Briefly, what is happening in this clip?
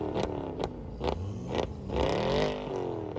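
A Volkswagen Golf R and a Mercedes C63 AMG revved while standing still: a string of quick throttle blips, each rising and falling in pitch.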